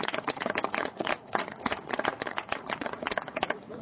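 Applause from a small crowd, with individual hand claps distinct, thinning out and stopping near the end.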